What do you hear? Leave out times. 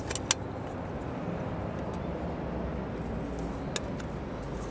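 Utensils clinking and scraping against metal camp cookware, in irregular clusters of sharp clicks.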